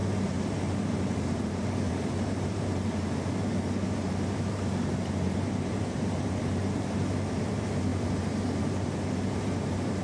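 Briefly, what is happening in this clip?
Cabin noise of a Saab 2000 on final approach.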